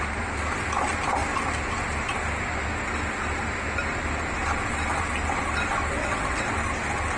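Wire whisk beating ghee and powdered sugar into a creamy paste in a ceramic bowl: soft, steady swishing with a few light clicks of the wires against the bowl, the clearest about a second in.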